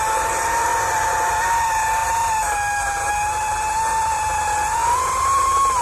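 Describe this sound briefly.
Mini quadcopter's brushless motors whining in flight.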